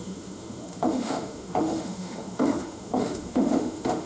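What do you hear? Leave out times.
Wooden spatula stirring and scraping whole coriander seeds, cumin seeds and dried red chillies as they dry-roast in a nonstick wok, seeds rattling across the pan in short strokes. The stirring comes in bouts.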